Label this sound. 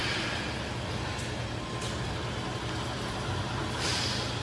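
breathing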